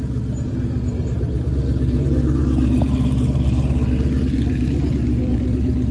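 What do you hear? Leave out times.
A Ford Mustang drag car's engine holding a loud, steady rumble through its burnout and staging.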